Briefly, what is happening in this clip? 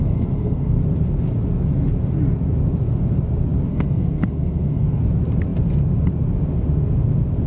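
Steady low rumble inside the cabin of an Airbus A330-343 airliner taxiing, its engines running at low power, with a few faint ticks.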